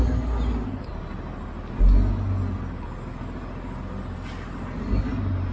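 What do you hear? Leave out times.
Inside a city bus: a steady engine idle while it stands.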